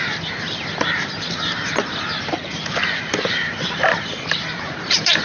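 Birds calling, with many short scattered calls and a louder, sharper cluster of calls a little after five seconds in.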